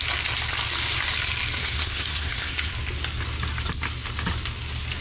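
Olive oil sizzling and crackling in a frying pan around blackened jack fillets. There is a single sharp clink of the metal fork against the plate about three and a half seconds in.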